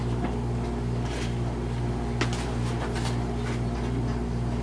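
Steady low background hum with a few faint short clicks.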